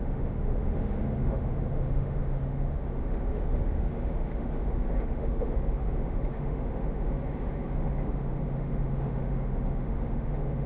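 Jeep Wrangler Rubicon engine running at a steady low crawl on a rough dirt trail, heard from inside the cabin, with the drone of the drivetrain and tyres and a few faint clicks and rattles.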